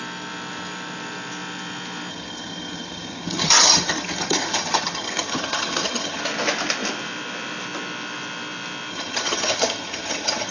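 Shiba inu eating dry kibble from a stainless steel bowl: a loud clank about three and a half seconds in as it reaches the bowl, then rapid crunching and clicking of kibble against the metal, with a short pause midway.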